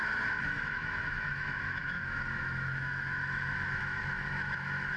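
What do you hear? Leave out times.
Modified race car's carbureted V8 running at racing speed, picked up loud on the hood beside the air cleaner. Its pitch swells and sags in slow, repeating cycles as it gets on and off the throttle around the oval.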